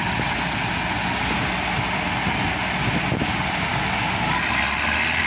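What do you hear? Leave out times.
Bizon Z056 combine harvester's diesel engine and threshing machinery running steadily while cutting oats.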